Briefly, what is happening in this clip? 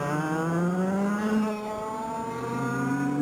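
Several racing kart engines running hard around a circuit. Their pitch rises and falls over and over as the karts accelerate out of corners and back off into them, with more than one engine heard at once.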